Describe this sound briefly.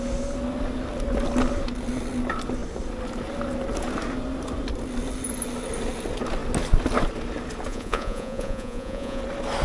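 Mountain bike being ridden along a dirt trail: tyres rumbling over the ground and wind on the microphone, with frequent clicks and knocks as the bike rattles over bumps. A steady buzzing tone, wavering slightly in pitch, runs under it much of the time.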